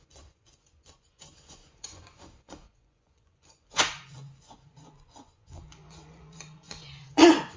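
Coarse granite grit crunching and scraping as gloved hands press and rub it around a potted succulent, with small gritty clicks and two louder scrapes, one about halfway and one near the end.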